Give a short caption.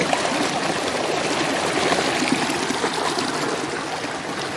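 Shallow stream rushing and splashing over rocks.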